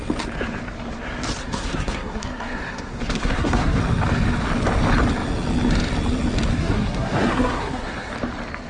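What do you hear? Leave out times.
Mountain bike riding singletrack.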